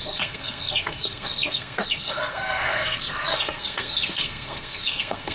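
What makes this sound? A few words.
chick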